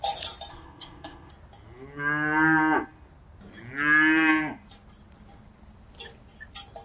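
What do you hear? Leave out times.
A cow mooing repeatedly: about eight short calls with pauses between them, some coming in pairs.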